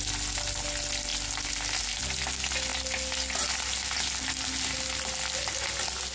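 Diced potatoes sizzling and crackling in hot mustard oil in a kadai, with small sharp clicks of oil spattering and a metal spatula scraping the pan as they are stirred.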